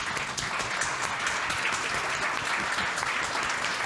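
Audience applause in a large hall: many people clapping steadily, starting suddenly.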